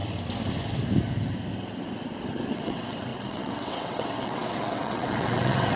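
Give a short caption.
Landmaster LM650 UTV's 653 cc engine idling while parked.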